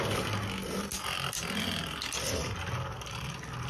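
Beyblade spinning tops whirring and scraping around a plastic stadium after launch, fading, with sharp clacks as they hit each other or the stadium wall, two of them about one and a half seconds in.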